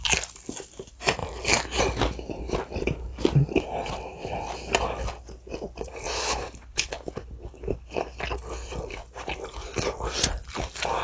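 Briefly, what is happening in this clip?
Biting and chewing bone-in fried chicken coated in a thick, wet spicy sauce: a run of sharp, irregular bites and chewing sounds.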